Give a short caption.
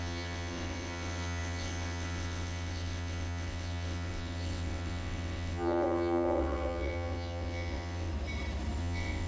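CSX freight train passing, its diesel locomotives giving a steady low rumble.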